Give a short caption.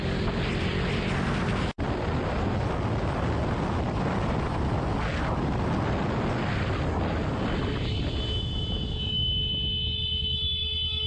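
Wind noise over the microphone and a motorcycle engine running.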